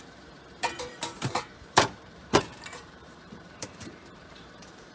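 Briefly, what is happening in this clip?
Metal ladle and saucepan clinking and knocking against pots and ceramic bowls as ramen broth is dished out.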